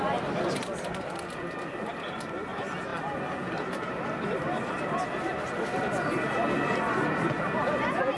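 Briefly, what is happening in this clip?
Indistinct chatter of several people talking and calling out at once at a football match, a steady babble of overlapping voices with no clear words.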